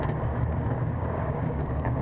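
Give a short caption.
Zierer Tivoli family coaster train running along its steel track: a steady rumble of wheels and rattling cars with scattered clicks and knocks, mixed with wind on the microphone.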